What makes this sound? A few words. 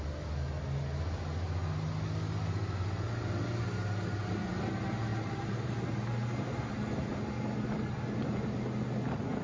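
outboard motor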